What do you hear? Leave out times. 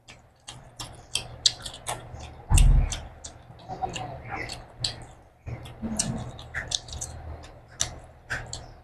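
Close-up eating sounds: wet chewing and mouth smacking, with the squelch of fingers mixing rice and curry on a metal platter, in many short irregular clicks.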